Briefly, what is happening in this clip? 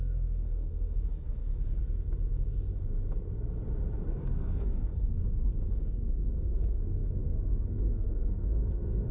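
2015 MINI One 1.2's petrol three-cylinder turbo engine and tyres giving a steady rumble as the car is driven at ordinary town speed.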